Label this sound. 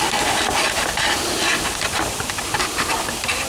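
leaf litter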